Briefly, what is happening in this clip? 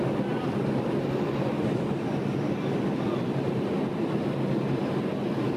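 C-130 Hercules' Allison T56 turboprop engines and propellers at takeoff power during the takeoff roll, heard from inside the cabin: a loud, steady drone with a low propeller hum under a dense rush.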